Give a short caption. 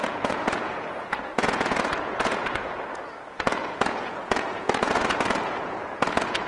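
Fireworks display.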